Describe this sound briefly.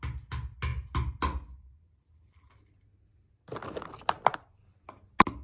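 Wooden pestle pounding walnuts on a wooden board, cracking the shells.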